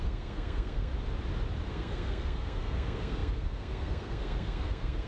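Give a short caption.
Ocean surf breaking on the beach in leftover typhoon swell, choppy under an onshore wind, with the wind rumbling on the microphone: a steady rushing noise with no let-up and no distinct events.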